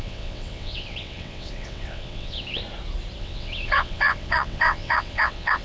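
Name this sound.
turkey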